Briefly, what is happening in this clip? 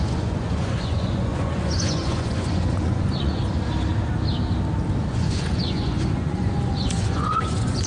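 Small birds chirping repeatedly over a steady low outdoor background noise.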